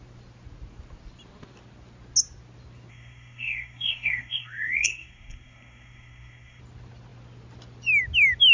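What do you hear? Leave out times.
Green-winged saltator (trinca-ferro) singing.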